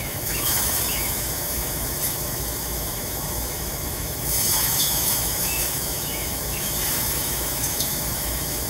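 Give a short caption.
Bratwurst sizzling faintly as they are laid on the hot grates of a gas grill.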